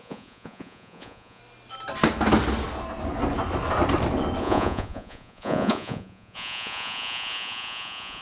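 Train's sliding passenger doors opening with a loud rush of noise about one and a half seconds in, followed by a short knock. Then comes the steady noise of the standing train, with a high whistle that falls slowly in pitch.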